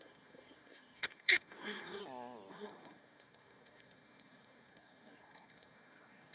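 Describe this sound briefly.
Hand-tightening of the M6 stainless steel bolts that fix a NEMA 34 servo motor to its steel mount, heard as light metallic clicks and ticks.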